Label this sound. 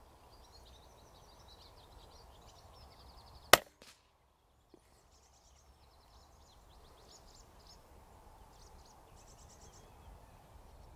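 rifle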